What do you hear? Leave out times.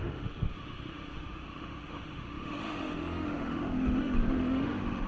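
2003 Yamaha YZ250F four-stroke single-cylinder dirt bike being ridden, heard close up from the bike itself.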